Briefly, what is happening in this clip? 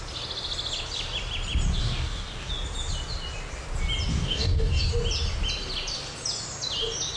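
Several songbirds singing at once, a dense chorus of quick chirps and trills.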